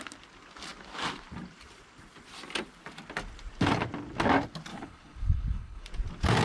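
Folding camping table being taken from its fabric bag and set up: the bag rustles briefly, then its metal legs and frame give a series of clicks and knocks as they swing out and lock. The loudest knock comes about six seconds in, as the table is stood up.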